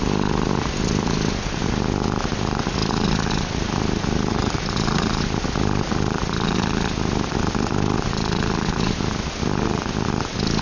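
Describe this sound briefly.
Domestic cat purring steadily and softly, a continuous low, pulsing rumble: a contented purr from a cat so happy she is drooling.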